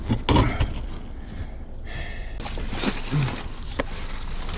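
Rustling, scraping and a few knocks as a person crawls and shifts about on dirt and loose straw in a crawlspace, handling insulation and the camera, with a short low grunt a little past halfway.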